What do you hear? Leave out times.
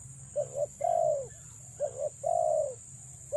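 Spotted dove cooing.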